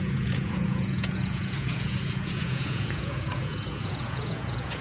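Insects chirping faintly in short trills over a steady low hum.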